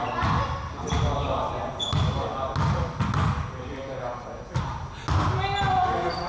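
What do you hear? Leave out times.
Indoor volleyball rally.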